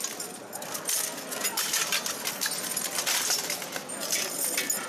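Repeated sharp metallic clanks and clatter of steel weapons striking each other and plate armour as two armoured fighters spar, with armour plates rattling between the blows.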